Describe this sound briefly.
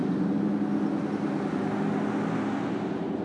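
Road traffic driving past.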